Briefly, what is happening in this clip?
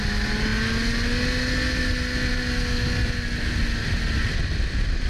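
Snowmobile engine running under throttle on the move.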